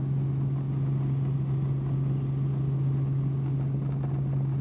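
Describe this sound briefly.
Helicopter in steady flight heard from inside the cabin: a constant low drone with a strong steady hum and a faint high whine.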